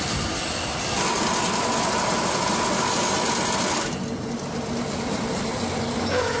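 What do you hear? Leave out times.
Electric-motor-driven metalworking machines running.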